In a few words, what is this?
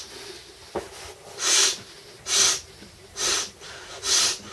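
breathing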